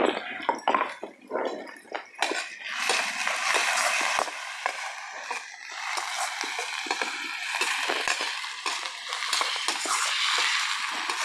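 A metal slotted ladle scraping and clinking in a steel kadai as onions are stirred over a wood fire, with a few sharp knocks of the ladle against the pan. From about two and a half seconds in, frying onions sizzle steadily in the oil.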